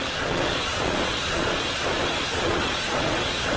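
Truck-mounted multiple rocket launchers firing a salvo: a steady rushing hiss of rocket motors launching, holding at an even level without a break.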